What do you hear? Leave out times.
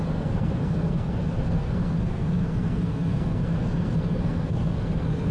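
Steady low cabin noise of an Airbus A380 airliner in cruise flight, the engines and airflow heard from inside the cabin.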